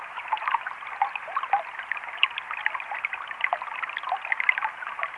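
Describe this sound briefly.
Shallow stream trickling and splashing over rocks: a faint, steady babble of running water, with many small splashes.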